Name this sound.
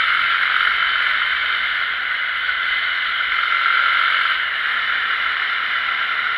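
wind noise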